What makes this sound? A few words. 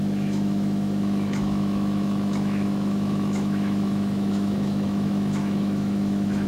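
hum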